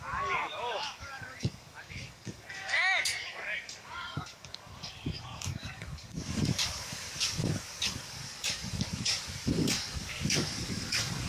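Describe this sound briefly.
Irrigation impact sprinkler running.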